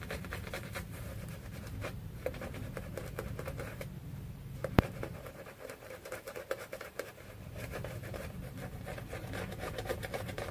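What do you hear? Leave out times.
Semogue 1470 shaving brush working lather over the face with soft, faint swishing and a few light clicks.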